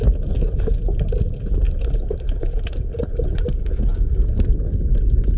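Underwater ambience heard through a waterproof camera housing: a muffled low rumble of moving water with bubbling and scattered sharp clicks.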